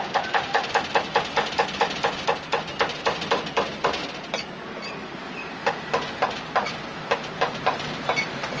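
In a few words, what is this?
meat cleaver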